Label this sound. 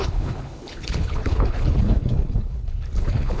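wind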